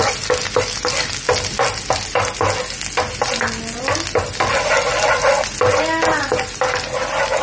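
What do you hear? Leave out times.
Chopped garlic sizzling in hot oil in a nonstick frying pan.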